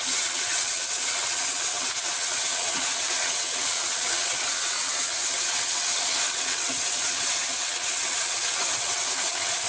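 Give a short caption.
Onions, green chillies and tomatoes sizzling in hot oil in a pressure cooker as they fry down, stirred with a spatula.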